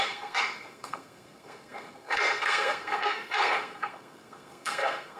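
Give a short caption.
Metal clinking and rattling in several short bursts as a steel rope guide band with riveted cast-iron wedge pieces is worked around the grooved wire-rope drum of a Demag P hoist.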